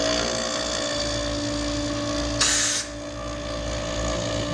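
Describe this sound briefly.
CNC router spindle running at about 18,000 rpm with a steady whine, its bit milling out end-grain larch, over a low rumble.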